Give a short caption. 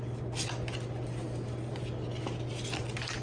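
A stack of thin photo cards being leafed through by hand.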